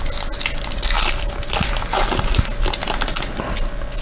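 A 2022 Topps Heritage baseball card pack's wrapper being torn open by hand and crinkled, a quick run of ripping and crackling that is busiest in the middle.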